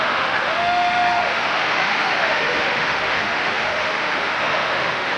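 Large audience applauding steadily after a comedian's punchline, with a brief held tone from the crowd about half a second in.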